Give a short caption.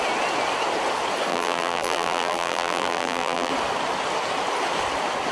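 Fast-flowing creek running high, water rushing steadily over its rocky bed.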